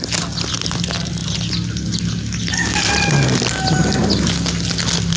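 A cat growling low and steadily while it chews a freshly caught zebra dove, with crisp crunching and tearing clicks from the bird. Around two and a half to three and a half seconds in, a chicken calls briefly in the background.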